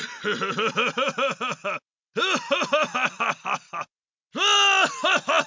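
A person performing a loud, theatrical villain's laugh, 'wa-ha-ha'. It comes in three runs of quick, even ha-ha pulses, about eight a second, with short breaks between, and the third run opens on a held note.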